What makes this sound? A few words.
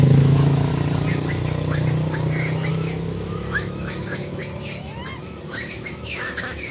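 vehicle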